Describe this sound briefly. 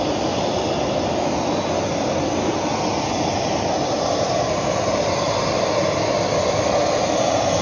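Jet airliner engines running on the apron: a loud, steady, even rush that holds throughout.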